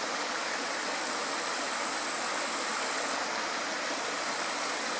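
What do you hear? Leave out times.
Steady rushing noise of flowing water.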